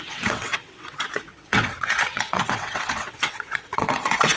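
Cardboard phone box and its packaging being handled while accessories are taken out: irregular clicks, taps and rustles, with a sharp knock a little under two seconds in and a busier run of clicks near the end.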